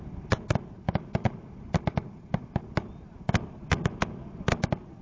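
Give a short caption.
Aerial fireworks grand finale.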